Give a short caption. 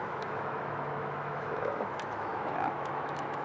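Steady outdoor road-traffic noise.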